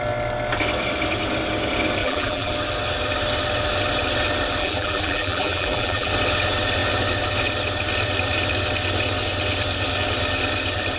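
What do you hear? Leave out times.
Benchtop drill press running, a twist drill bit cutting steadily into the steel square tubing of a trailer hitch with cutting lubricant applied.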